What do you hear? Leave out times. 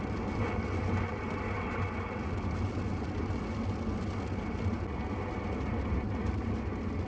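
A CB radio receiving on AM gives steady static with indistinct, garbled voices coming and going. Under it runs the steady road rumble of a moving vehicle.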